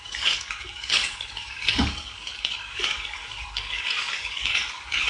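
Wooden spatula stirring and turning cooked rice in a nonstick frying pan: irregular scraping and rustling with a few light knocks against the pan.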